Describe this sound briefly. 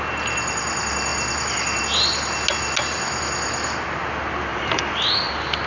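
Outdoor ambience with birds chirping.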